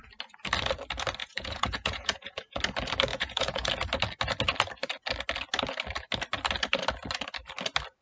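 Fast typing on a computer keyboard: a dense run of key clicks that starts about half a second in, with a few short pauses.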